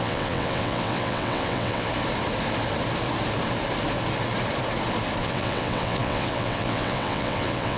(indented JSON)
{
  "title": "nasino, water fall",
  "date": "2009-07-27 13:17:00",
  "description": "summertime, a small waterfall of the pennavaire river here sparkling into a small lake\nsoundmap international: social ambiences/ listen to the people in & outdoor topographic field recordings",
  "latitude": "44.11",
  "longitude": "8.03",
  "altitude": "392",
  "timezone": "Europe/Berlin"
}